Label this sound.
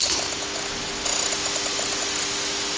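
room hum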